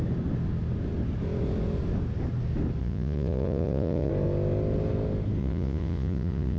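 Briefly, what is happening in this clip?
KTM Super Duke GT motorcycle's V-twin engine running at road speed, heard close from a camera on the bike with road noise, a steady low drone.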